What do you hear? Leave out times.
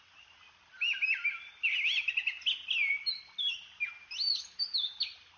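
A songbird singing in two runs of quick, sliding whistled notes.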